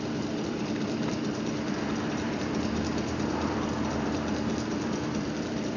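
Small electric motor running steadily on a bench test rig for a hand-lever plate friction clutch: a steady hum with a light, even mechanical clatter from the pulley, shaft and roller chain drive.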